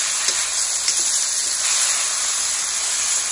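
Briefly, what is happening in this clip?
Chicken pieces sizzling steadily in hot oil in an enamelled pan.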